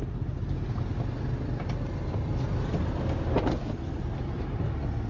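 An engine idling with a steady low rumble, with a few faint knocks of handling on top.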